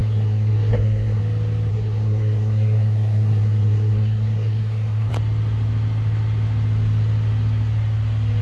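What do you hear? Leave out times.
2014 John Deere 410K backhoe's four-cylinder diesel engine running at a steady speed, heard from inside the operator's cab, with gentle swells in level and a few faint clicks.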